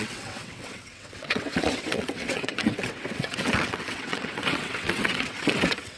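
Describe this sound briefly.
Plastic bags and tissue paper rustling and crinkling as hands dig through trash, in an uneven run of crackles with no steady rhythm.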